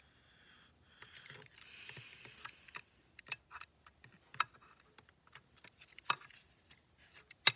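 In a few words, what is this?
hand tools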